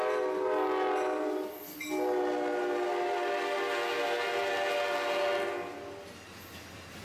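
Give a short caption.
An Amtrak passenger train's horn sounds four long blasts, the last held longest, as the train approaches and passes. Under the horn, the train's rumble and the clatter of its wheels on the rails grow as the cars go by.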